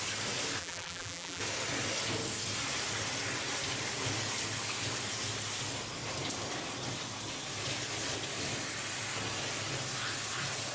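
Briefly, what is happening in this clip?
Handheld shower sprayer hissing and splashing steadily as it rinses a Rottweiler's wet coat in a stainless steel grooming tub.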